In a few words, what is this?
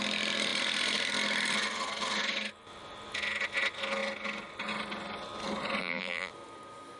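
wood lathe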